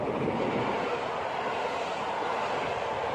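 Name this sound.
passenger train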